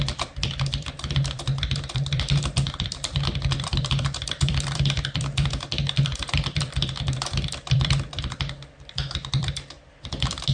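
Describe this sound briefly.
Fast, continuous typing on a Cherry G84-4100 compact keyboard with Cherry ML key switches: a dense run of key clacks.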